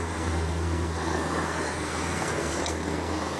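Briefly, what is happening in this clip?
Wind rushing over the bicycle-mounted action camera's microphone, growing louder as the bike picks up speed downhill.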